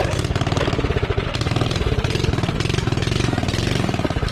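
Mini bike's Predator 212 single-cylinder engine running on throttle as the bike rides, a loud, rapid, even firing rattle that starts abruptly.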